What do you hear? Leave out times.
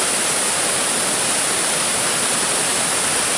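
Waterfall rushing: a steady, even hiss of falling water that never changes.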